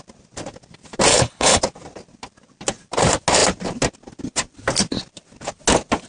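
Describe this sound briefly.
Sheet tinplate cut from a mustard oil tin being handled and pressed by hand, giving irregular clicks, taps and knocks of thin metal.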